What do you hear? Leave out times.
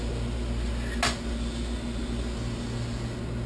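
Low steady hum with a few single sharp clicks.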